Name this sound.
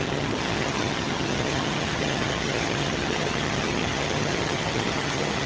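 stream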